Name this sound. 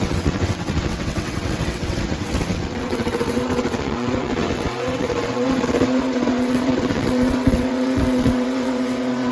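motorcycle engine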